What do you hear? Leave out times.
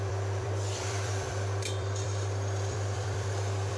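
Induction cooktop running under a steel saucepan of water, pandan leaves and palm sugar: a loud, steady electrical hum with fan noise.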